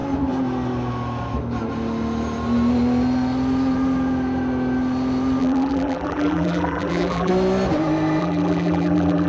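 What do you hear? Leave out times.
Porsche race car's flat-six engine at full throttle, heard inside the cabin on a hot lap.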